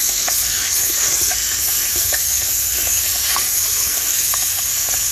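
Dogs chewing and mouthing a cherry tomato taken from a hand: faint, scattered wet clicks and smacks, with one sharper click a little past the middle.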